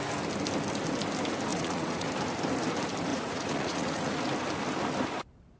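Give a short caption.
Heavy rain falling hard, a dense hiss full of sharp drop impacts.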